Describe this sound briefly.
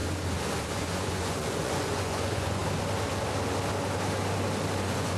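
Fast-flowing floodwater rushing steadily across a road, over a constant low hum from a running vehicle engine.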